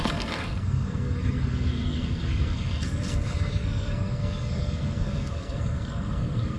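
Steady low rumble of wind and water around a bass boat, with one sharp knock just after the start.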